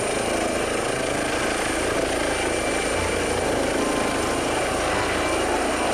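Helicopter engine and rotor noise: a steady rushing sound with a thin high whine, cutting off suddenly near the end.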